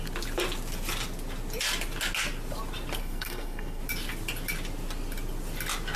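Metal forks clicking and scraping against ceramic plates, with a few sharp clinks about one and a half seconds in. Near the end comes a short rattling shake from a shaker bottle over a plate.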